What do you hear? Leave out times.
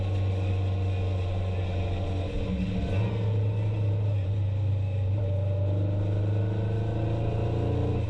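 Engine of the vehicle making the ride running steadily, heard from on board.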